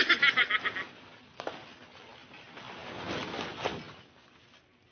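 Badyang (giant taro) leaves and stalk rustling and tearing as the plant is pulled down, swelling to a sharp crack near four seconds. This is preceded by about a second of loud, fast pulsing chatter-like sound at the very start.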